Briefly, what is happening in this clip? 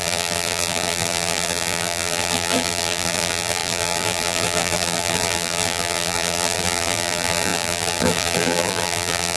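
Fish pieces frying in hot oil in an aluminium pot, a steady sizzle.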